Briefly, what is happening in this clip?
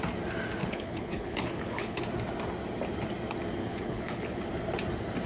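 Cardboard box being handled and opened, a few light clicks and rustles spread through, over a steady background hum.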